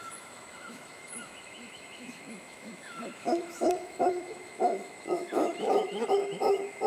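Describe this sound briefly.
Mantled howler monkeys calling.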